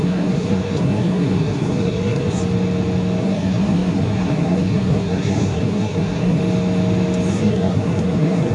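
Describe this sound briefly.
Cabin noise of an Embraer E-175 airliner taxiing at low power, heard from a window seat over the wing: its turbofan engines and cabin air make a steady hum with a few held tones.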